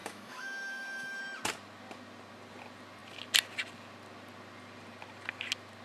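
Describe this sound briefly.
X-Carve CNC machine's stepper motors during a dry run: a low hum that changes pitch a few times.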